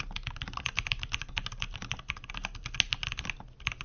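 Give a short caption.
Typing on a custom 60% mechanical keyboard: lubed and filmed Durock T1 tactile switches with Durock stabilizers, on an aluminium plate in an aluminium Tofu60 case dampened with shelf liner, under KPRepublic keycaps.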